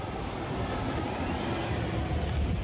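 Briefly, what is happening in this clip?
Bus driving past on the road, its engine and tyre noise swelling and fading.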